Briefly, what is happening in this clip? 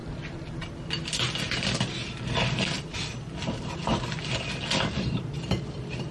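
A knife sawing through the crisp fried egg-roll wrapper of an apple turnover.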